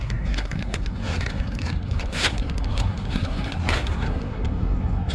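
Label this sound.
paper bag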